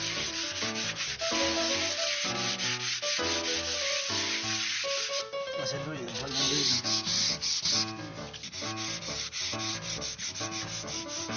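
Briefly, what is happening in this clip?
Sandpaper on a hand sanding block rubbed back and forth over filler patches on a wall, a quick run of rasping strokes.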